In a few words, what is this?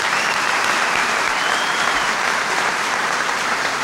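applause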